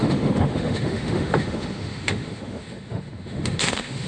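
Wind buffeting the microphone over choppy sea, with a couple of sharp knocks. Near the end comes a short loud splash as a hooked fish thrashes at the surface beside the boat.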